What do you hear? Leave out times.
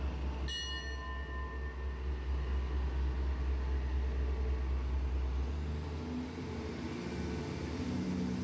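Diesel railcar train idling at the platform with a deep steady hum.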